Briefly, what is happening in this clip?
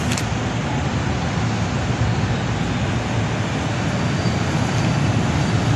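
Steady low rumble of distant road traffic heard from inside a large church.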